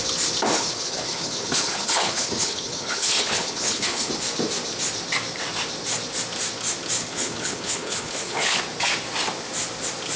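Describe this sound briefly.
Hand trigger spray bottle of Simple Green cleaner being pumped over an engine, a sharp squirt at each squeeze.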